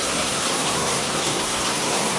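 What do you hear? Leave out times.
Steady rain: an even hiss with scattered faint ticks of drops.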